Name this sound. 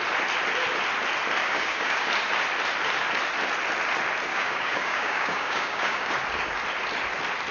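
applause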